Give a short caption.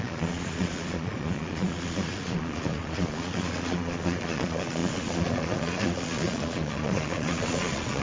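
Steam special train hauled by class 01 and 03 steam locomotives (01 1533 and 03 2155) rolling slowly past, its coaches' wheels clattering over the rail joints.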